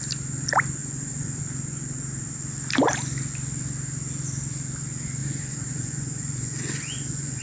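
Small plops on the water surface of a fish pond: a sharp one at the start, a lighter one about half a second in and another about two and a half seconds in. Under them a steady high-pitched insect whine and a steady low hum run on.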